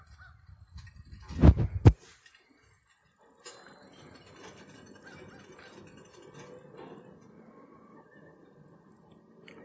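Two heavy thumps in quick succession, just under two seconds in, then faint low background noise.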